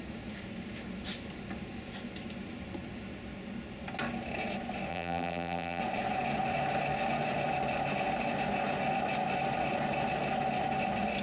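7x16 mini lathe on a thread-cutting pass. A steady low hum and a few light clicks, then a sharp click about three and a half seconds in. Then the carriage feeds under power with a steady mechanical whine for about seven seconds, which cuts off suddenly near the end.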